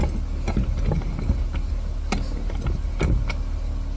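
A few separate metal clicks and knocks as a steel mower idler arm is handled and reclamped in a bench vise, over a steady low hum.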